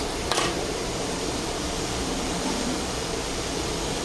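Steady rushing noise of a gas burner under a large iron wok as a stream of liquid is poured in, with a short clink about half a second in.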